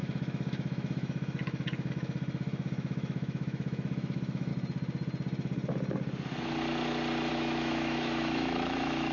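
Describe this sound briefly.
Small gasoline engine of a Norwood LumberMate portable bandsaw sawmill running steadily.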